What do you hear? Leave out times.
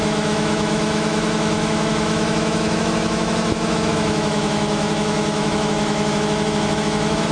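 A DJI Phantom 2 quadcopter's motors and propellers buzz steadily in flight, heard through the camera on board.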